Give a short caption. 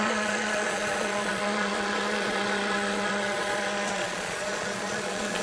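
Countertop blender motor running steadily, blending a thick filling.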